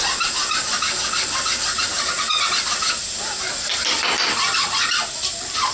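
Wooden table-frame parts, turned legs and a rail, knocking and clattering lightly as they are handled and fitted together, with one sharp knock about two seconds in.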